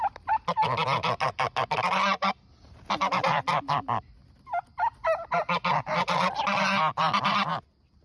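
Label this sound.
goose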